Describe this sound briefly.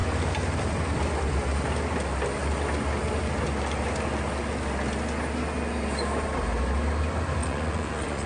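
Heavy earthmoving machinery at work.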